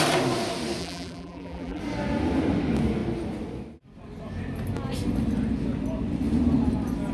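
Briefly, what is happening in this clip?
Formula 1 car engines running in a paddock garage.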